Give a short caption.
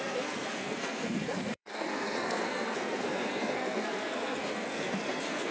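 Shallow, fast-flowing river rushing steadily over and around rocks.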